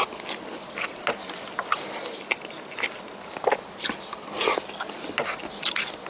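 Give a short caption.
Close-up eating sounds: chewing and wet mouth smacks as grilled white croaker and rice are eaten, with a few short slurps from a spoon of stew and many sharp little clicks from the spoon and chopsticks.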